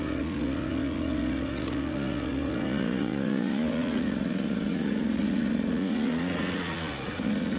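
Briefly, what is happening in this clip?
2017 Husqvarna TE 250 two-stroke enduro engine revving up and falling back over and over under load as the bike labours up a steep, leaf-covered climb.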